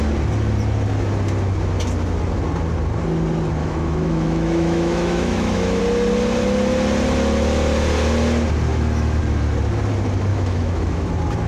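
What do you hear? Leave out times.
Opel Commodore A's straight-six engine driven hard on a track.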